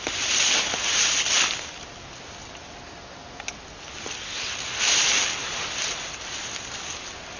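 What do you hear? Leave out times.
Repeated bursts of rustling as a nylon mesh bug net is gathered and pulled off a hammock, mixed with footsteps in dry fallen leaves and a few sharp clicks.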